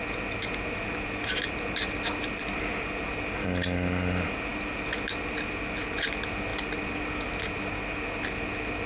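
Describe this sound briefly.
Scattered small clicks and taps of hard plastic parts and small motors being handled and pressed into an Elenco Escape Robot kit's plastic chassis.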